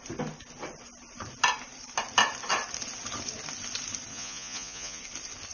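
Chopped onion, garlic and ginger sizzling in hot oil in a nonstick wok as a spatula stirs them, with several sharp knocks of the spatula against the pan about two seconds in; the sizzle grows fuller as the onion heats.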